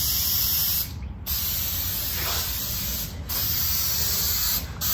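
Aerosol can of spray adhesive hissing in long bursts, with three short breaks where the nozzle is released, as glue is sprayed onto a board for bonding laminate.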